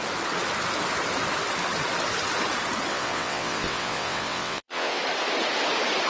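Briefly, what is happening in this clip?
Shallow mountain creek rushing over rocks, a steady water noise recorded just above the surface.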